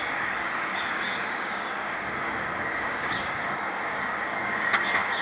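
Steady railway trackside background noise with a few faint bird chirps. About five seconds in there is a sharp click, and then a steady high-pitched whine begins.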